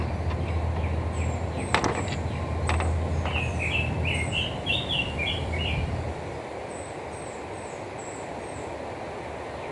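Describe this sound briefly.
Songbirds calling and singing over a steady outdoor hiss.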